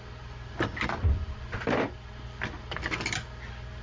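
A run of irregular clicks and knocks from a screwdriver and small steel screws being handled on a wooden workbench, with one low thump about a second in. A steady low hum runs underneath.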